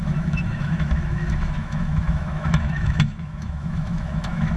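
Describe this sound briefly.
Garden-railroad model train rolling along its track, picked up by a camera riding on the gondola car behind the locomotive: a steady low rumble of wheels and car vibration, with a few sharp clicks.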